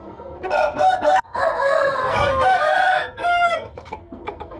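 Gamefowl rooster crowing once: a loud crow of about two and a half seconds starting just under a second in, with a brief break near its start, ending in a short quavering note.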